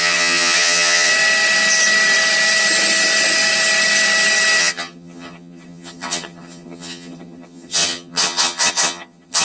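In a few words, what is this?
nail gun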